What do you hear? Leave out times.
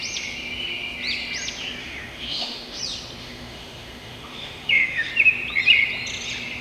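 Songbirds singing.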